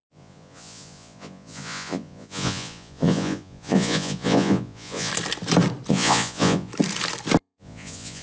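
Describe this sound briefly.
Hands squeezing and kneading slime packed with small foam beads, a crunchy crackling mixed with wet squelching pops in quick clusters.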